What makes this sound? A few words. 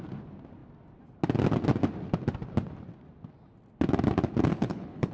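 fireworks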